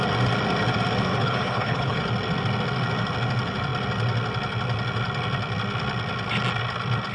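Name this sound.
vehicle engine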